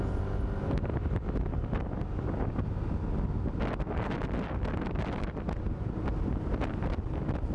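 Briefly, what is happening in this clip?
A motorcycle riding through traffic: wind rushing over the microphone on top of a low engine and road hum.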